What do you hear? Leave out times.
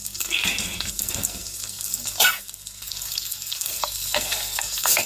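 Chopped garlic sizzling in melted butter in a frying pan, with sharp knocks and scrapes of a wooden spoon against the pan as it is stirred.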